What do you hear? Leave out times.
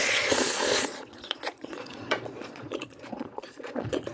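Close-miked eating of bulgogi stew with rice.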